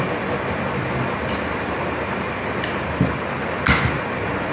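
Thin rolling pin rolling out dough on a round rolling board, with a few light clicks and knocks where the pin meets the board, the loudest about four seconds in, over a steady faint background hiss.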